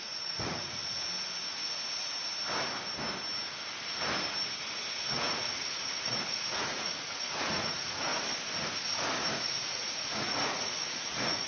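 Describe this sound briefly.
Jet dragster's turbine running with a steady high whine.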